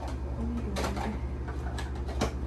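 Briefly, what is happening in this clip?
Handling noise from unboxing: irregular clicks, taps and light knocks as a small cardboard accessory box and plastic camera parts are handled and set down, over a steady low hum.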